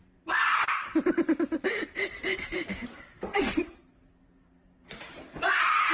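A person's sudden loud yell, followed by a couple of seconds of laughter, then a second loud yell about five and a half seconds in.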